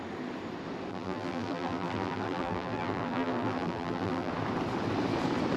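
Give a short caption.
A car driving over granite cobblestones close by.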